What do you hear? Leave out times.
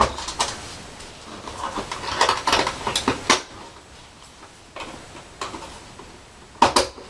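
Hard plastic parts clicking and clattering as they are handled and fitted together by hand, in irregular runs.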